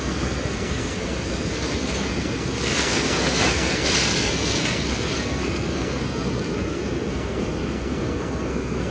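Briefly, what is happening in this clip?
Ocean surf washing continuously onto a sandy beach, with a low rumble of wind on the microphone.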